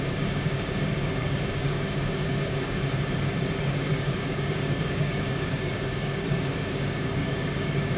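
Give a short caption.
Tower air fryer oven running with a steady hum from its fan.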